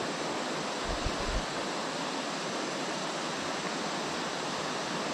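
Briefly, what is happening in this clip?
Steady rush of river water, a constant even noise.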